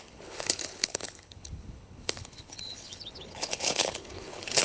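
Footsteps crunching through dry, dead grass and weeds: an uneven series of soft crackling crunches.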